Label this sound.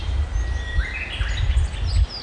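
ashy minivet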